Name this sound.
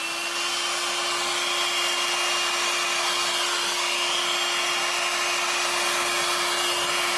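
hair dryer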